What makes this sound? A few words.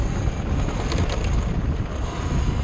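motorcycle engine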